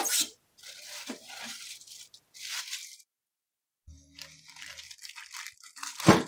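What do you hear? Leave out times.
Plastic parts bags crinkling and rustling as gloved hands handle them.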